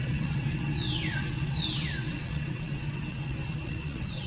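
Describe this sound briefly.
Outdoor ambience: a steady low rumble and a steady high-pitched whine, with short squeaky calls that fall quickly in pitch, coming in pairs and small groups a few times.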